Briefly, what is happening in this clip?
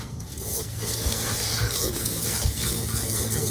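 Dogs panting and moving about over a steady low hum, with a few short knocks.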